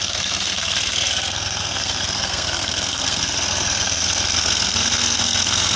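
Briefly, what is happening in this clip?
New Holland farm tractor's diesel engine running as it hauls a loaded trolley past.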